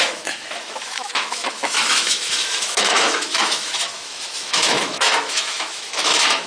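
Chickens clucking, with four short loud calls in the second half.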